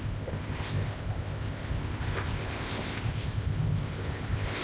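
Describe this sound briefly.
Wind buffeting the microphone over a steady rush of water.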